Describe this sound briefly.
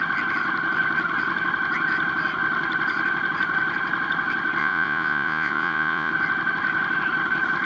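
Motorcycle engine running at low speed in slow traffic, a steady hum.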